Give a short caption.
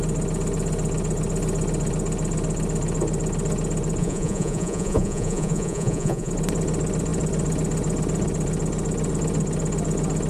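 Toyota Land Cruiser's engine idling steadily.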